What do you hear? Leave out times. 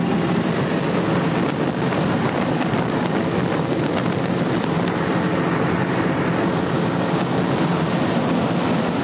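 Remos GX light-sport aircraft in flight: the steady drone of its Rotax 912 engine and propeller, heard from inside the cockpit with the doors removed, mixed with the rush of wind through the open door frames.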